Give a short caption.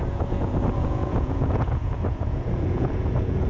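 A boat under way on a lake: its motor running steadily under heavy wind buffeting on the microphone.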